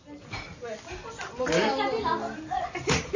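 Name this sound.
water bottle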